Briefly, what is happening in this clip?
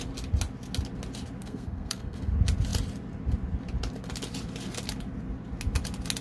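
Irregular clusters of small, sharp plastic clicks and rattles from diamond painting pieces and their small plastic case being handled.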